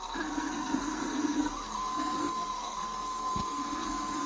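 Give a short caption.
Small clicks of calipers and hand tools.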